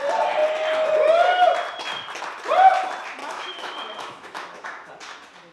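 A small audience clapping and cheering, with voices calling out over the applause. It peaks about two and a half seconds in and then dies away.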